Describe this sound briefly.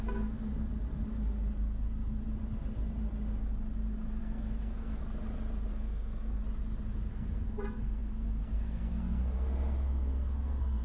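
Car engine and road rumble heard from inside a car in slow traffic, steady and low.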